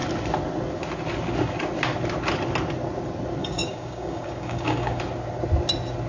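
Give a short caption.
Metal skimmer and quail eggs clinking and tapping against a stainless steel pot as the eggs are lowered into the water: irregular sharp clinks, a few louder knocks, over a steady hum.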